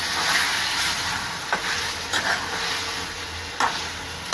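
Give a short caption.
Steel spoon stirring chicken with chopped tomatoes and spice powders in a hammered steel kadai, as the masala is fried into the chicken.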